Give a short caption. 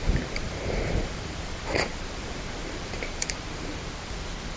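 Airsoft rifle firing close by.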